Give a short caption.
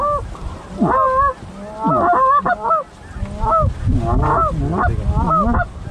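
Canada goose honks and clucks.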